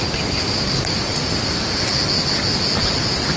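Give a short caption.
Steady, high-pitched chirring of an insect chorus.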